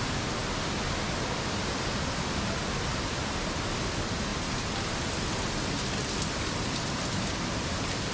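Waterfall running: a steady, unbroken rush of falling water.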